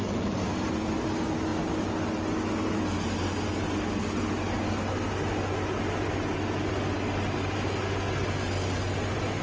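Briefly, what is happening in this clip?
Heavy diesel engine of earthmoving machinery running hard, with a rumble and mechanical noise.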